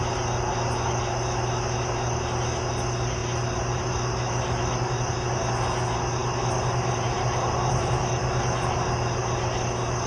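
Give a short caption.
A steady chorus of crickets chirping without pause, over a constant low hum.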